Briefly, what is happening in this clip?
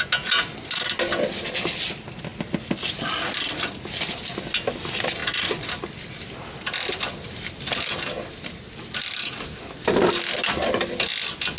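Ratchet clicks and the clatter of a socket and extension on a brake caliper bolt.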